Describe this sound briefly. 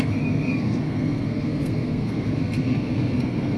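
Steady low rumble of engine and airflow noise inside the cabin of an Airbus A330-200 in flight, heard from a window seat.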